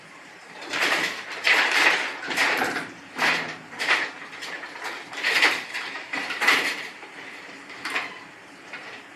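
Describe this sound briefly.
Wire being worked at a semiautomatic chain-link fence machine: a series of sharp metallic clicks and clanks.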